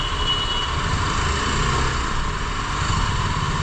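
Motorcycle running steadily on the move: a continuous engine drone with low rumble and no changes in pace.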